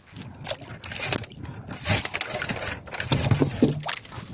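Fish and fishing line being handled on a small wooden boat: irregular rustles, taps and knocks as fish are pulled off the hooks and the line is wound, with a short low hum about three and a half seconds in.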